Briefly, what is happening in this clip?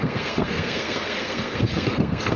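A fishing boat's engine running steadily under a wash of noise, with irregular knocks and clatter from hands and a bowl working in the iced fish hold.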